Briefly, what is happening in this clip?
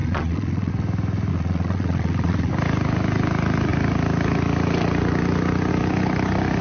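Royal Enfield Bullet's single-cylinder engine running as the motorcycle is ridden along a road: a loud, deep, steady beat, with a few brief changes in the note.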